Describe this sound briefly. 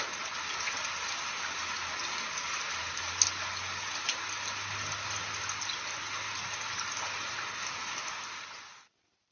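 Steady rain falling, an even hiss with scattered individual drops ticking.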